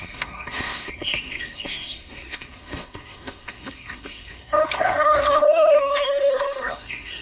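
A rooster crows once, about five seconds in: one long call of about two seconds that drops in pitch at the end, the loudest sound here. Around it, close-up clicking and smacking of someone eating.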